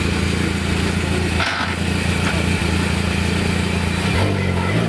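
A motor vehicle engine running steadily at a low, even pitch. A little over four seconds in, its pitch starts rising and falling as it revs.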